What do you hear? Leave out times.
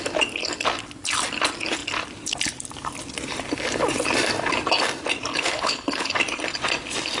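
Close-miked wet chewing of soup dumplings (xiaolongbao): dense, sticky mouth clicks and smacks, with brief liquid slurps.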